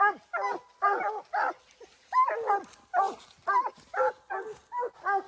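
Coonhound barking at the base of a tree in a fast, steady run of short chop barks, about three a second: the dog has a raccoon treed.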